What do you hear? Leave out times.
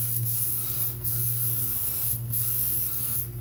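Compressed-air touch-up spray gun hissing in repeated bursts as the trigger is pulled and released, laying on heavier coats of candy paint.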